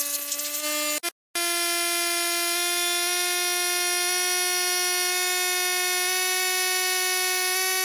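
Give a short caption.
Electric pressure washer running with a steady high whine.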